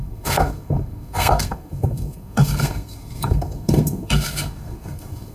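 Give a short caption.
Chef's knife dicing raw potato on a wooden cutting board.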